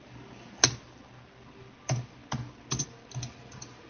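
Laptop keyboard keys pressed in irregular clicks, about eight of them, the first about a second in the loudest, over a faint low hum.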